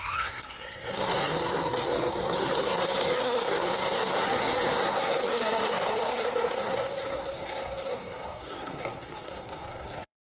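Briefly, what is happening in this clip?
Radio-controlled cars driving off across gravelly asphalt: a steady motor whine over tyre and gravel scraping.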